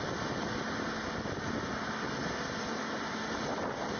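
Steady, loud engine and machinery noise on an airfield flight line around a parked B-1B bomber, an even rushing sound with no distinct beats or changes.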